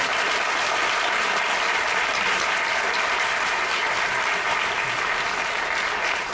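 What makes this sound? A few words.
applause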